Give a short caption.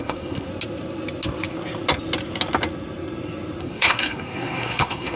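Scattered light clicks and taps of camp cookware, with something poured from a pouch into a metal mess tin, over a steady low hum.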